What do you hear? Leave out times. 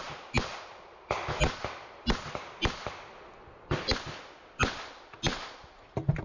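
A Glock pistol firing a course of fire.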